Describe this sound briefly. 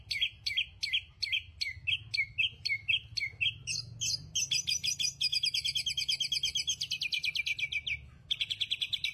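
A caged samyong bulbul singing nonstop.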